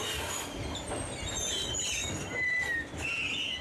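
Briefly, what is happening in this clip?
Freight train of covered hopper wagons rolling past close by: a steady rumble of steel wheels on the rails, with short high-pitched wheel squeals at varying pitches coming and going.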